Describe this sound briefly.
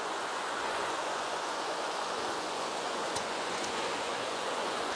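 Small waterfall on a woodland burn, water rushing steadily over rock.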